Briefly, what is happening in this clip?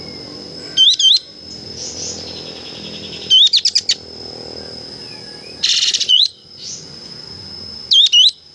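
Bird-training mix of songbird sounds.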